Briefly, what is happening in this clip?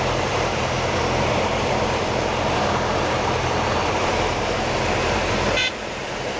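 Beagle Pup light aircraft's piston engine and propeller running steadily, heard from inside the cabin with airflow noise, on the landing approach.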